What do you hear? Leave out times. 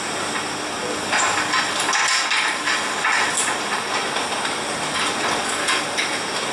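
Steel chain clinking and rattling against a steel frame: scattered light metallic clicks and knocks.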